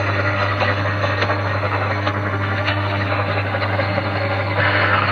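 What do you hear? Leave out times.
Small benchtop metal lathe running steadily with a constant hum, a glass test tube turning in its chuck as it is cut.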